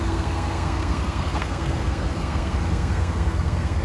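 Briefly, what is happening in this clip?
2015 Ram 1500 pickup's engine idling: a steady low rumble with a faint hum over it.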